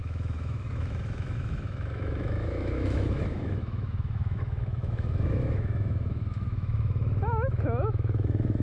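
Kawasaki KLX250 single-cylinder four-stroke dirt bike engine running steadily as it is ridden over rough ground. A sharp knock comes right at the start, and a brief warbling, voice-like sound comes about seven seconds in.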